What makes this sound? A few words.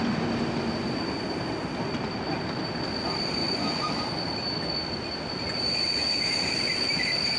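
diesel locomotive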